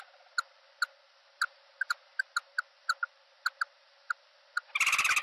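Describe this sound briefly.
Recorded calls of a common emerald dove played as a trapping lure.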